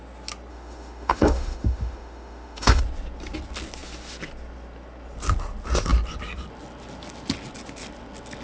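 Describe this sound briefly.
Kitchen knife work.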